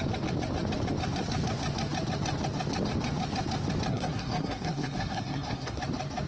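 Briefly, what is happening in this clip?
Small wooden fishing boat's engine running steadily.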